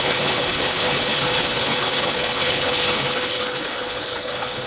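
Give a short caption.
Myford ML7 lathe running steadily while turning a bar under power feed, with the fine-feed 12/25-tooth tumbler gear fitted, and a thin steady whine over the machine noise.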